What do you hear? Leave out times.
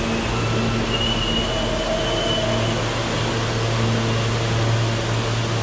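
New York City Subway train pulling into the station: a rumble that grows as it approaches, wheels clattering over the rail joints as it runs in alongside the platform with a high, steady squeal.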